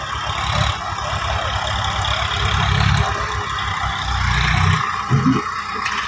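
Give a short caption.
Tractor diesel engines running as the tractors drive through a flooded paddy field.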